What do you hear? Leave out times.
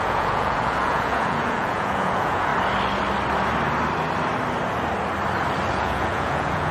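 Steady roar of a twin-turboprop airliner's engines on the runway, with a low drone underneath.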